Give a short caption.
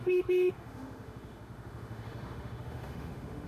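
Bajaj Dominar 400's single-cylinder engine running steadily at low revs as the bike pulls up and stops.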